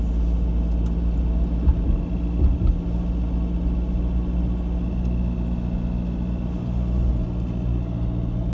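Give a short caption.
Steady drone of a car's engine and tyres on the road, heard from inside the car as it drives up a mountain pass.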